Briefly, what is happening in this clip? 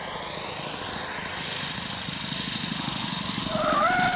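Single-cylinder Saito FG30 four-stroke gas engine of a large RC model plane, growing steadily louder as the plane comes in low and lands.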